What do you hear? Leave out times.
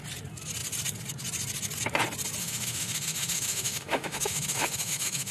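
A hand scraper rasping over a diesel engine piston in repeated strokes, cleaning deposits from its surface, over a steady low hum.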